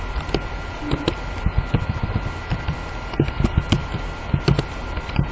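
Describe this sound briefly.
Scattered clicks of a computer mouse and keyboard, irregular and sometimes in quick runs, over a faint steady electrical hum.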